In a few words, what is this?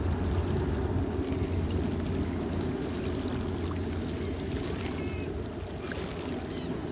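ferry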